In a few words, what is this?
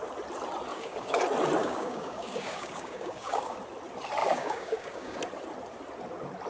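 river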